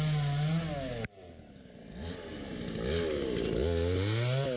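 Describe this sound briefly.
Chainsaw running at high revs, its pitch dipping and climbing back again and again as it cuts into fallen branches.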